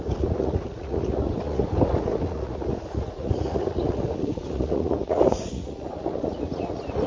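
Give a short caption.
Wind gusting against the microphone, a rumbling rush that rises and falls.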